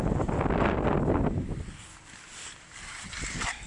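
Wind buffeting the phone's microphone as a loud, low rumble for the first two seconds, then dying down.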